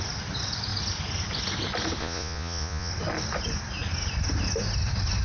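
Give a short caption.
Insects chirping in a fast, steady high pulse over a low wind rumble on the microphone.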